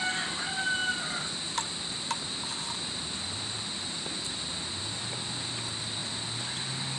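A rooster crows once at the start, a call of about two seconds, over a steady high drone of insects.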